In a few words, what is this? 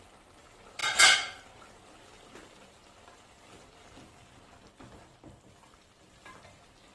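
cooking pot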